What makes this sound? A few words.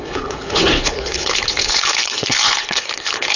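foil wrapper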